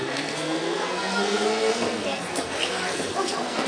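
Voices chattering, with an engine's hum rising steadily in pitch over the first two and a half seconds, as of a vehicle speeding up.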